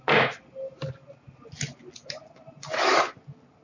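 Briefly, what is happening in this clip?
Trading card boxes and packs being handled and opened: a few scattered taps and clicks.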